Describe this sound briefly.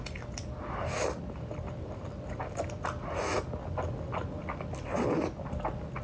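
Close-miked chewing of spicy noodles.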